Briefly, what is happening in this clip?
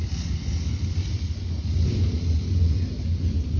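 Steady low rumble of wind buffeting the microphone, mixed with a motorcycle engine running on the dirt arena.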